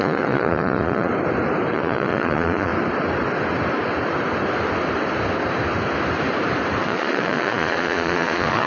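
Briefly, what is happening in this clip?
Ocean surf breaking and washing around the wader's legs: a steady rushing wash of water, with wind buffeting the microphone.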